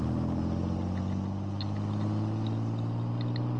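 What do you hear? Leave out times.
Classic pickup truck's engine pulling under way, its pitch climbing slowly as the truck gathers speed.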